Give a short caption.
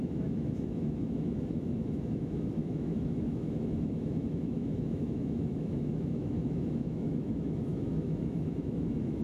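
Airbus A320 cabin noise during the climb after takeoff: a steady, low, even drone of the engines and rushing air, heard from inside the cabin by the wing.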